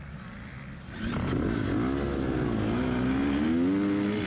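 Four-stroke engine of a KTM 250 XCF dirt bike running low and steady, then about a second in suddenly revving hard as the bike launches. The pitch climbs, drops and climbs again as it shifts up through the gears, with other dirt bikes accelerating close by.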